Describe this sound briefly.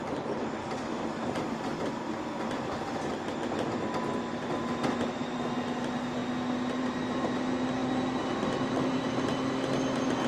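JR East 701 series electric train running along the line: steady rumble of wheels on rail with clicking over the rail joints.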